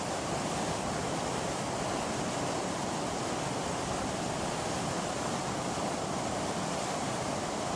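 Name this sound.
waterfall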